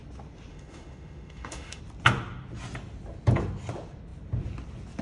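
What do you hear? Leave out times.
Several knocks and thumps.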